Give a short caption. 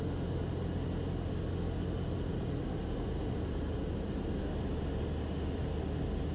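Light single-engine propeller airplane's piston engine and propeller droning steadily in flight on approach to a runway.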